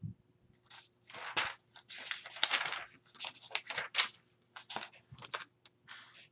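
Paper pages being leafed through: a run of irregular rustles and crinkles.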